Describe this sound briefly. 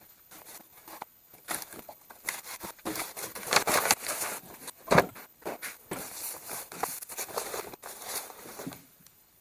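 Paper and cardboard rustling and sliding as gloved hands sort through a stack of old sheets and folders in a wooden drawer, with small knocks against the drawer.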